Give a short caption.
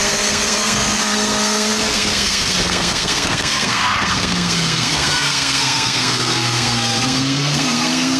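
Vauxhall XE four-cylinder race engine of a racing pickup truck, heard from inside the cabin, running hard under load.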